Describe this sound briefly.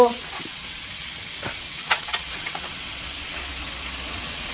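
Meat strips sizzling on a hot griddle plate on a gas grill: a steady hiss, with a few light clicks of metal tongs against the plate as the pieces are turned.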